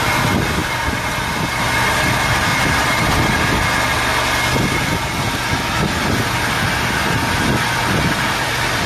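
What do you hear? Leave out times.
Petrol engine of a portable frame sawmill running steadily under load as the carriage is pushed through a large claro walnut log, cutting a slab.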